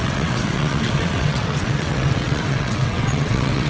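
Steady traffic noise of a busy street: a low rumble of vehicle engines, with a car passing close at the start.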